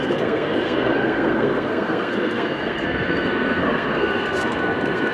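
Boeing KC-46A Pegasus tanker's two Pratt & Whitney PW4062 turbofans running at low taxi power as it turns onto the runway: a steady rush of engine noise with a high whine held on a steady pitch.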